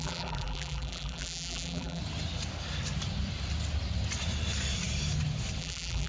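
Street traffic on a wet, slushy road: car engines and tyres on slush, heard as a low steady rumble.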